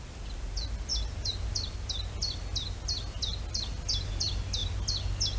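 A small songbird singing a long, even series of repeated high, down-slurred whistled notes, about three a second, starting about half a second in, over a faint low rumble.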